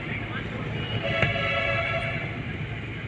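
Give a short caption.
Small-sided football match on artificial turf heard from beside the pitch: players' distant shouts and calls, with a few sharp knocks of the ball being kicked, over a steady low background hum.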